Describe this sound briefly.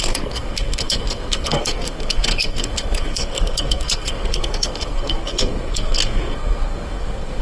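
Metal jingling and rattling in quick irregular runs, like keys or loose metal parts shaken by a moving vehicle, over a low steady drone.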